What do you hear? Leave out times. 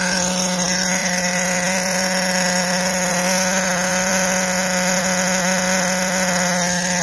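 HPI K4.6 nitro RC engine, its piston sleeve freshly re-pinched, running steadily and evenly at a constant speed with the truck up on a stand. The engine is running well after its three-needle carburettor was tuned.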